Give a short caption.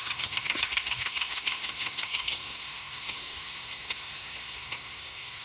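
Impact-type rain gun sprinkler spraying: a steady loud hiss of the water jet.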